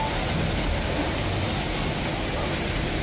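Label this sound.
waterfall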